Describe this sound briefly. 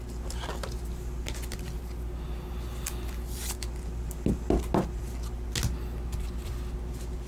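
Trading cards being handled on a table: small taps and rustles.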